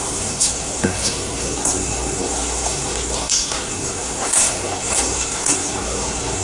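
Mouth sounds of a person eating cooked octopus and rice by hand: chewing with a few sharp wet lip smacks, the loudest about two-thirds of the way through, over a steady background hiss.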